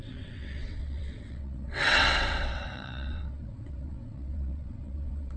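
A man's long sigh starting about one and a half seconds in, with a fainter breath just before it, over a low steady hum.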